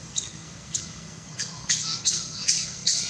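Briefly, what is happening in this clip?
Macaque screaming in short, high-pitched squeals.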